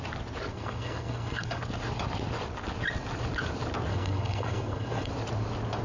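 Fire hose nozzle being screwed onto a hose's male coupling: scattered light metallic clicks and short pings. A steady low hum runs underneath.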